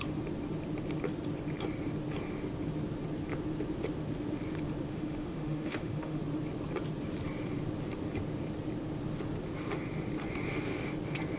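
A person chewing and biting a beef burger close to the microphone, with scattered smacking mouth clicks over a steady low hum.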